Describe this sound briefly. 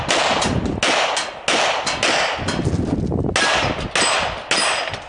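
A long string of handgun shots fired rapidly during a practical shooting course of fire, many in quick pairs, with a few short gaps between strings.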